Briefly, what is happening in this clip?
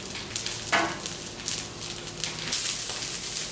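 Onions and peppers sizzling on the hot steel flat top of a Blackstone gas griddle, a steady hiss, with a few light clicks and scrapes of a spatula and spoon.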